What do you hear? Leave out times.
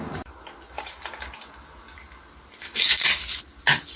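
A small paper soy milk carton shaken in the hands.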